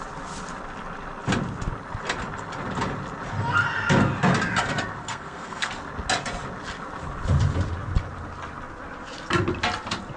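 Irregular knocks and clatters at an uneven pace, with a louder cluster about four seconds in.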